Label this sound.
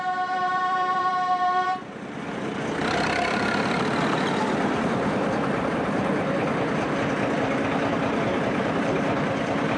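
train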